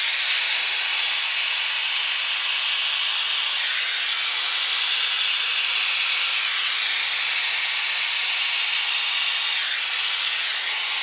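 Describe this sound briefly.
Butane cordless soldering iron hissing steadily as hot gas blows from its vent, shrinking heat-shrink tubing over a soldered wire splice. The hiss wavers a little now and then.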